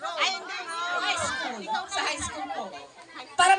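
Several people talking over one another at once, softly and off the microphone: chatter.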